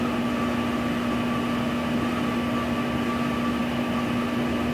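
Steady room tone: a constant hiss with a low electrical hum and a faint, higher steady tone over it.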